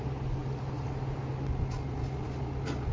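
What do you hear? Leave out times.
Light clicks and knocks of an old electric switch board being picked up and handled in gloved hands.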